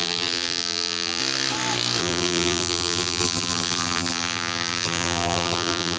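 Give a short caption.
Small petrol engine of a seated motor scooter running under throttle, its pitch climbing.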